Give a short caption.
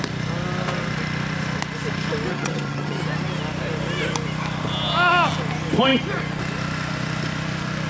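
A footbag kicked back and forth in a net rally.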